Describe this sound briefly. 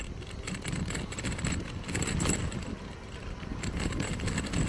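Wind buffeting the microphone of a bicycle-mounted camera, with tyres rolling on a paved path, while an electric-assist bicycle is ridden.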